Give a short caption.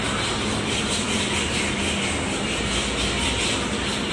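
Sheet-metal battery tray being shifted and rubbed against the steel tractor frame while it is lined up for mounting.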